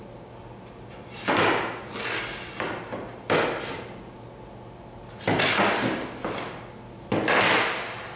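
Electric biscuit joiner cutting slots into a board's edge in several short bursts, each starting abruptly and fading within about a second.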